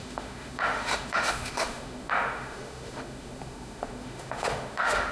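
Chef's knife dicing strips of green bell pepper on a wooden cutting board: a few sharp knocks of the blade on the board between about one and two and a half seconds in, a pause, then a quicker run of chops near the end, over a faint steady hum.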